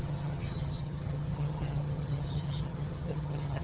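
Steady low rumble of road noise inside a moving car, with tyres running on wet pavement.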